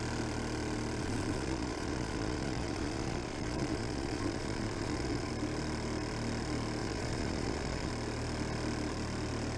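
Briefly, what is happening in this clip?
1937 Sears Waterwitch 2.5 hp two-stroke outboard motor running steadily under way, pushing a small boat along with its wake splashing behind it.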